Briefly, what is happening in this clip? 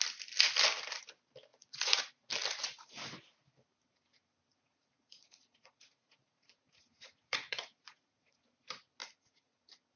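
Hands handling 2008-09 Upper Deck Series 1 hockey cards and their pack wrappers. Cards are flicked through, and a wrapper is torn and crinkled, in short scattered rustles with a few sharp clicks.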